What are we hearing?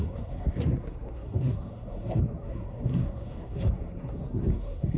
Sound effects > Vehicles
VEHMech-Samsung Galaxy Smartphone, CU Windshield Wipers, Interior Nicholas Judy TDC
Windshield wipers. Interior perspective.
Phone-recording, interior, windshield-wipers